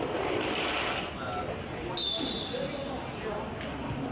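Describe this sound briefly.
Open-air football pitch sound.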